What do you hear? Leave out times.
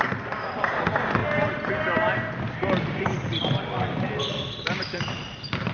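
Live basketball play: the ball bouncing on a hardwood floor, brief high squeaks of sneakers, and players' and spectators' voices calling out throughout.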